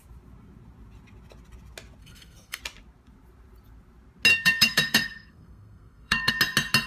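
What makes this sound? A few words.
spoon tapping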